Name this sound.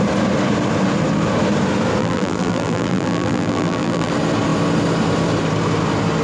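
backhoe engine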